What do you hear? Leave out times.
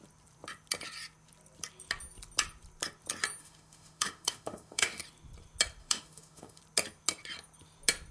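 A spoon stirring tartar sauce in a bowl, clinking and tapping against the bowl in quick irregular strokes.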